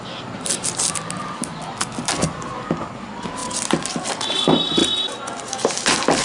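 Plastic shrink wrap on a phone box being crinkled and torn off by hand: irregular crackles and crinkles, busiest near the end, with a brief high squeak about four seconds in.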